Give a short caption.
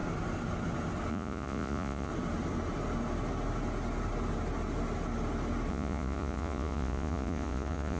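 JCB Fastrac tractor's diesel engine running steadily, heard from inside the cab, with a low hum under a constant noise.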